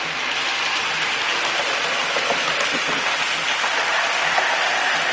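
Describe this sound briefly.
HO-scale model freight train's hopper wagons rolling along the track, a steady rushing rattle with light regular clicking from the wheels.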